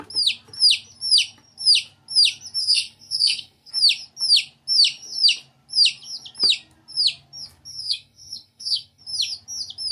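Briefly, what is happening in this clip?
Domestic chicks peeping.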